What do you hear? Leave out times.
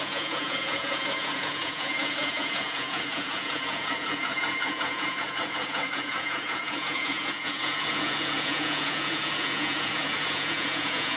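Band sawmill running steadily with a constant motor hum, its blade sawing lengthwise through a black acacia log.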